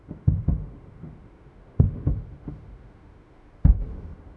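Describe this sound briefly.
Aerial firework shells bursting overhead.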